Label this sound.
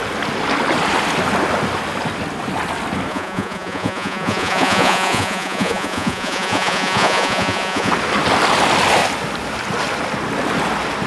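ocean waves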